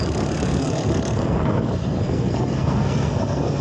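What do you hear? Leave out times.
Riding along a street.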